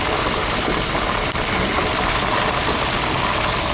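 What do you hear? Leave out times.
Chicken thighs deep-frying in a wok of hot oil: a loud, steady sizzle with a few sharp ticks.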